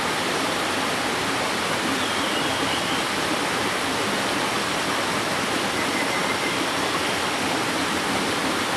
種瓜坑, 桃米里 Puli Township - Stream and Birds
Stream and Birds, In the woods
Zoom H2n MS+XY